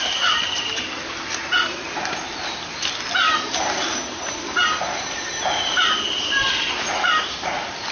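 Irregular short animal calls, with a few longer high whistled bird notes and scattered light clicks.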